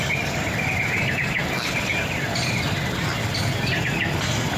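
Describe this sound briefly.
Small birds chirping in short scattered trills over a steady low background hum.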